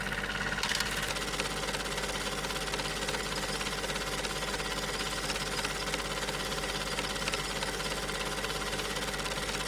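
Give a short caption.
Super 8 film projector running steadily, a constant mechanical whirr with fixed tones.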